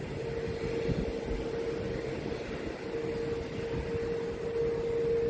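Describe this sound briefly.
Jet engines of a Boeing 787 at low taxi power, heard from a distance.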